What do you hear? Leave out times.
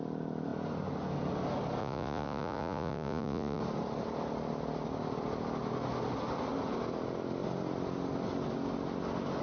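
Citilink Airbus A320-214's CFM56 turbofan engines at takeoff thrust, a loud steady roar through the takeoff roll, lift-off and climb-out.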